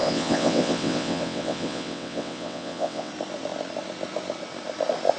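Battery-powered Makita rotary brush sweeper running quietly, its electric motor humming as the bristles sweep loose snow off the rink ice.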